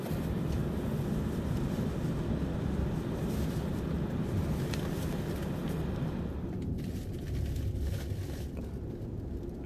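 Steady low rumble and hiss of a turboprop airliner's cabin at the gate, with the propeller outside not yet turning. The higher hiss drops away about seven seconds in, leaving the low rumble.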